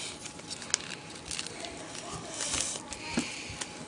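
Small sheet of paper being creased and folded by hand into an origami bird, with scattered crinkles and short rustles.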